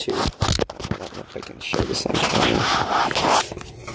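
A few sharp plastic clicks about half a second in, then softer rubbing and scraping, as fingernails work at the small plastic plug of a laptop's internal speaker cable to pull it out of its socket.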